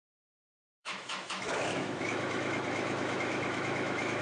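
Kubota L2501 compact tractor's three-cylinder diesel starting about a second in: a brief crank, then it catches and settles into a steady idle.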